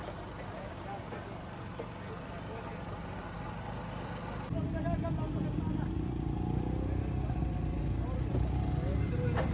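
Busy street ambience: vehicle engines running and faint crowd chatter. From about halfway a heavier low engine rumble takes over.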